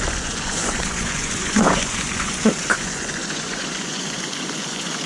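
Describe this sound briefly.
Steady splashing hiss of a pond's aerating spray fountain.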